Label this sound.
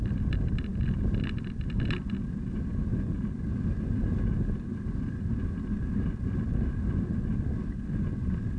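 bicycle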